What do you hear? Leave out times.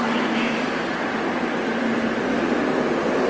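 Metrowagonmash 81-717.5A/714.5A metro train pulling out along the platform.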